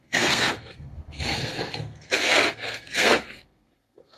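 A fabric bag being handled: about five bursts of rustling and scraping, which stop about three-quarters of the way through.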